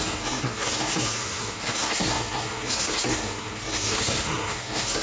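HG 818 rat trap board making machine running, its pneumatic cylinders and valves cycling with a quick, uneven series of short hissing clacks, about two a second, over a steady mechanical din.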